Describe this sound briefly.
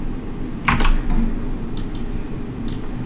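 Computer keyboard typing: faint, irregular keystrokes in short runs with pauses between them.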